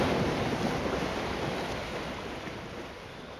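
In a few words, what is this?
ocean surf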